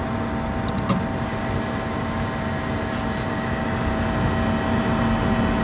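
Coil whine from an RTX 3080 graphics card: its chokes are vibrating at audible frequencies, making a steady, faint whine of several held tones. It is typical coil whine, not a malfunction, and does no harm to the card. A small click sounds about a second in.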